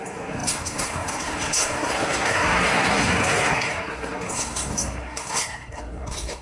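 Hands rubbing and scraping over the metal shell of a motorcycle exhaust muffler, patching a leak. Small clicks and clinks of a plastic bottle and cap being handled, with a louder stretch of rubbing about two and a half to three and a half seconds in.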